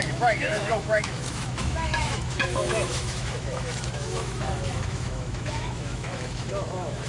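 Softball field sound: faint distant players' voices over a low steady hum, with a few short sharp knocks. Near the end comes one sharper crack, a slowpitch bat hitting the softball.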